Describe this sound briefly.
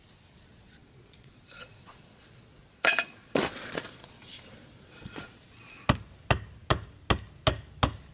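Hatchet chopping a green tan oak handle blank on a wooden chopping block.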